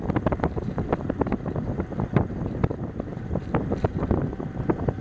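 Wind buffeting the handlebar-mounted camera's microphone as an electric bicycle runs at full throttle at about 26 to 28 mph. Over it comes a constant clatter of small knocks and rattles from the bike and camera mount.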